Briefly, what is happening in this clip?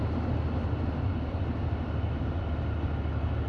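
A diesel-hydraulic LDH450 shunting locomotive hauling tank wagons draws near and passes, its engine running louder as it comes close.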